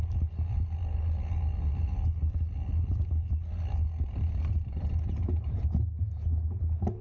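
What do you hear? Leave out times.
Mountain bike ridden over rough ground: a steady low rumble with a constant patter of clicks and rattles from the bike.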